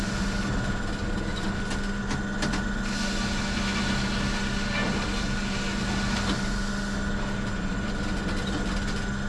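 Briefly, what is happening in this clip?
Sawmill headrig machinery running: a band saw and a Cleerman log carriage, a loud steady industrial drone with a constant hum.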